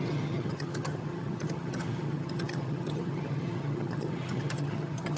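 Typing on a computer keyboard: faint, irregular key clicks over a steady low hum.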